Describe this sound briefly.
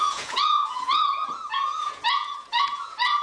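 Five-week-old Weimaraner puppies whimpering and yipping.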